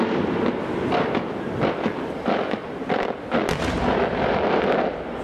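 Aerial fireworks shells going off in a display: one sharp bang after another, about two a second, over steady background noise.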